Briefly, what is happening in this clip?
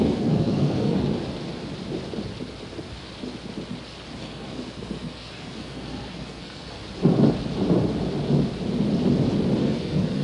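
Thunderstorm: steady rain with rolling thunder.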